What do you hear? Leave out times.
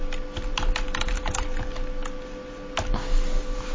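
Typing on a computer keyboard: a run of irregular key clicks over a steady hum.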